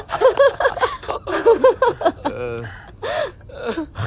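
A person's voice in a run of short, breathy gasping cries without clear words, with a brief creaky buzz about two and a half seconds in.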